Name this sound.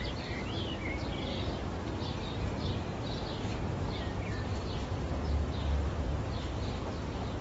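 birds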